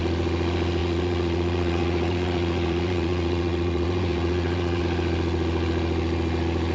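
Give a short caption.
M113 B armoured personnel carrier's engine running steadily under load.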